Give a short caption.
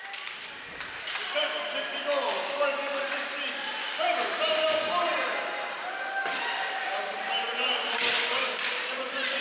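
Ice hockey rink sound: spectators talking and calling out in the stands, with the sharp clacks of sticks on the puck and ice.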